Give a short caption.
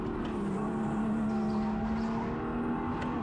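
Piped-in engine sound from a speaker behind a go-kart's seat, its pitch rising and falling continually with the throttle.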